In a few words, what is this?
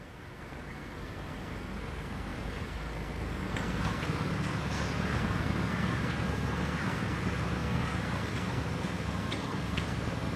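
lorry engine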